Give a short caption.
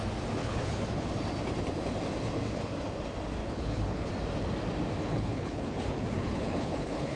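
CSX intermodal freight train of double-stack well cars and flat cars rolling past close by, steel wheels clicking over the rail joints with some wheel squeal.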